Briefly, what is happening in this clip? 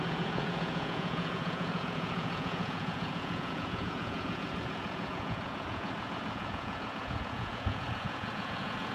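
John Deere 6140R tractor's diesel engine idling steadily, growing gradually louder.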